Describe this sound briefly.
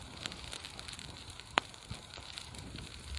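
Open wood campfire crackling, with a steady hiss and many sharp pops.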